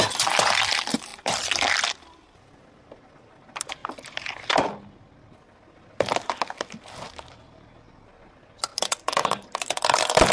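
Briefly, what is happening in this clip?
A car tyre crushing plastic toys one after another: a string of sharp cracks, snaps and crunches separated by short pauses.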